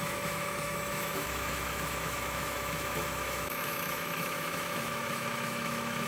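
Vertical milling machine running steadily, with a constant whine from its motor and spindle, while its cutter machines a hole into an aluminum angle bracket.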